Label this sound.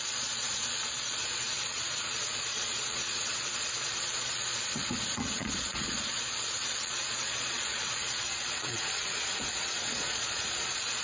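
frying pan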